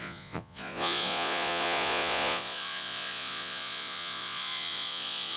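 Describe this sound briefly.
Wooden pieces knocking and clattering on a wooden workbench as they are handled.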